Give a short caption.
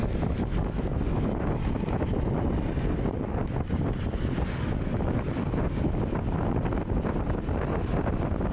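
Steady, loud wind buffeting the microphone of a motorcycle on the move, over the low rumble of the ride.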